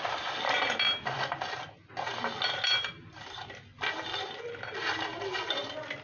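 Crisp fried pasta spirals rattling and scraping in a stainless steel bowl as they are tossed by hand in spice powder, in irregular bursts with a few light metallic clinks.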